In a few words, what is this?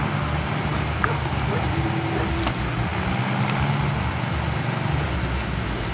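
dog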